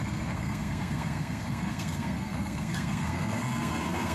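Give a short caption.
Maxxi Bimo Evo Xtreme crawler combine harvester's diesel engine running steadily.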